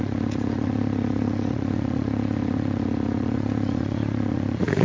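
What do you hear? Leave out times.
Mitsubishi Lancer Evolution IX's turbocharged 2.0-litre four-cylinder engine idling steadily at the exhaust tailpipe.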